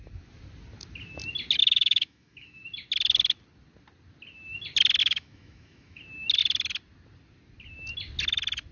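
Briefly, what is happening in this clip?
Female prenjak calling steadily: short hooked chirps alternating with a loud harsh buzzing note.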